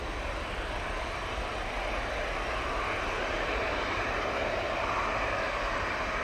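Twin-engine jet airliner's engines at takeoff thrust as it lifts off and climbs away: a loud, steady noise with a deep rumble beneath, fading out near the end.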